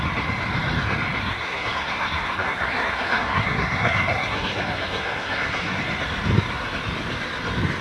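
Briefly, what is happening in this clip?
A train running along the track, a steady rumble of wheels on rail.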